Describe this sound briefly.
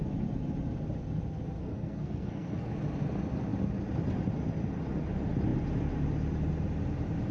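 Truck's diesel engine running on the move, heard from inside the cab: a steady drone whose engine tones shift up and down in pitch as the revs change.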